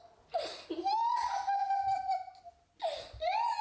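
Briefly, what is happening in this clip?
Two children laughing and squealing, with three long, high-pitched held cries.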